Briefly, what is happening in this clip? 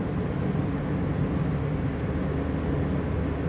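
Steady engine and tyre noise of a moving car heard from inside the cabin, a constant low rumble at cruising speed with no gear changes or horns standing out.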